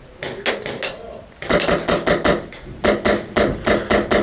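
Airsoft gunfire inside a wooden shed: a few single sharp cracks, then a rapid, even string of sharp cracks at about six a second, broken by a short pause near the middle.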